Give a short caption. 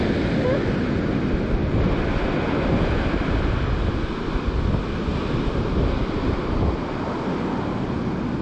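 Waves breaking and washing up a sandy beach in a steady rush of surf, with wind buffeting the microphone.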